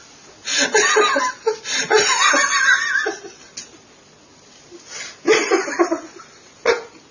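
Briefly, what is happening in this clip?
A man laughing hard in four long bouts with short pauses between them.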